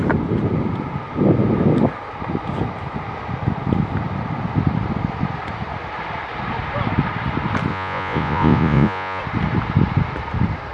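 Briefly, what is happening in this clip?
Wind buffeting the microphone in gusty low rumbles over a faint steady hum.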